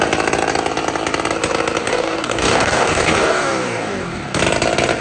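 Small two-stroke engine of a motorized bicycle running on its first start, fuelled with straight gasoline and no oil. The revs fall away about three and a half seconds in, then a short burst of throttle comes near the end.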